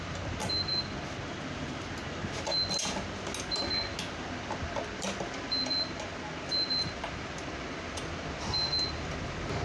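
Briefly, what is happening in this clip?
Scattered clicks and knocks of metal tubes and plastic tricycle parts being handled and fitted together by hand, over a steady fan hum.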